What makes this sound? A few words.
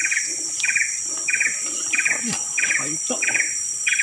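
insect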